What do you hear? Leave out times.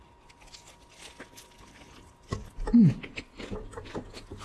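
Close-miked eating of a fried tilapia fish taco.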